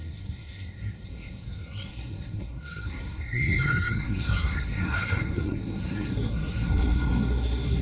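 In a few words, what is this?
bird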